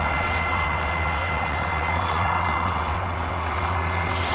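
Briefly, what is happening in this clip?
Small propeller aeroplane's engine running in flight, a high whine holding a steady pitch.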